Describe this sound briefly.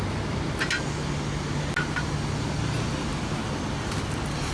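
Metal clinks from a homemade leg-extension machine, its steel pipe and pivot knocking as the concrete weight swings through repetitions.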